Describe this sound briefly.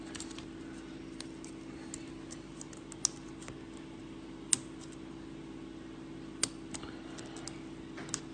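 Sparse, irregular small metallic clicks of a hook pick and tension wrench working the spool pins inside a brass Lockwood 334 padlock cylinder.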